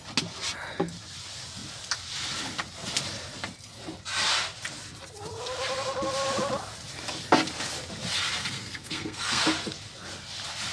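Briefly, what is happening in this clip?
Long wooden rolling pins knocking and rolling on wooden boards as yufka dough is rolled out.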